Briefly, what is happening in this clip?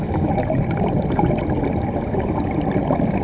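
Underwater bubbling and gurgling of escaping air from divers' helmets and breathing gear, heard muffled underwater, a steady low rush that swells louder now and then.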